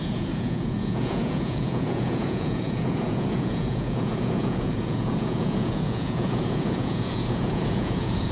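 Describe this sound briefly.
New York City subway train approaching the station through the tunnel.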